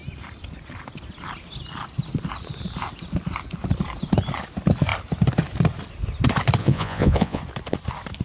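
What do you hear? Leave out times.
Hoofbeats of a ridden horse cantering over turf, heard as separate thuds.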